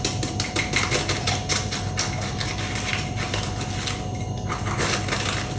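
Kitchen knife scraping the crisp, flaky top crust off a baked puff-pastry square: a quick run of dry crackling scrapes as the layers break into crumbs, with a short lull about four seconds in.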